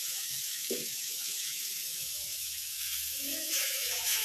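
Onion-tomato masala frying in a kadai with a steady sizzle, with chili powder freshly added on top. There is one short click about a second in, and a metal spoon starts stirring near the end.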